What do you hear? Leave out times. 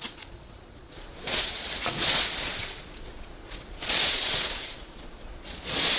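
Forest insects drone steadily on a single high note.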